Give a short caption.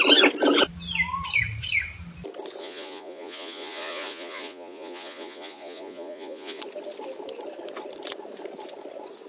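Scouring sponge scrubbing wet, soapy steel car-jack parts.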